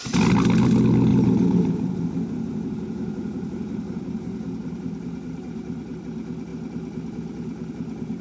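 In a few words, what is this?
truck exhaust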